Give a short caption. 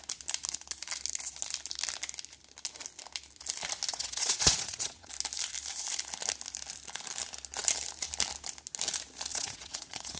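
Thin clear plastic bag crinkling and crackling continuously as it is handled and worked off a smartphone battery.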